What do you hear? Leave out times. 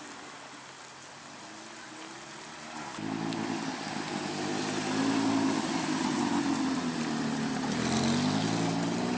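Supercar engines revving as the cars drive off, in short clips joined by sudden cuts.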